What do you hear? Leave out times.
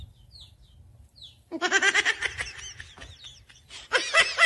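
A few short high chirps from birds over a faint low rumble.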